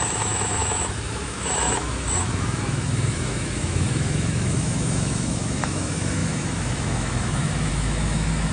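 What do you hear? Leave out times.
Steady hum of road traffic.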